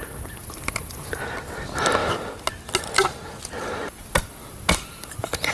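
A small knife blade carving a notch in a split piece of wood resting on a stump: a soft scrape, then sharp wooden knocks and cracks. The two loudest come about half a second apart late in the clip.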